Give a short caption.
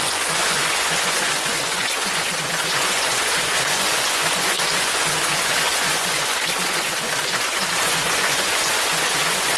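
Recorded rainfall, a steady patter with scattered sharper drop ticks, used as the masking track of a subliminal audio.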